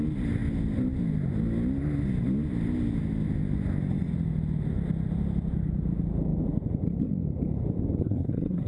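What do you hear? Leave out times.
Kawasaki KX250F's single-cylinder four-stroke engine running hard, revving up and down repeatedly as the throttle is opened and closed through the corners and straights.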